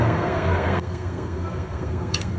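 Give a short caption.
A metal spoon scooping syrup-soaked sweet-potato balls in a ceramic bowl.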